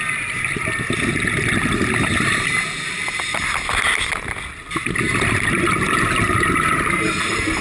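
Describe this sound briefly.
Scuba regulator breathing heard through a GoPro's waterproof housing.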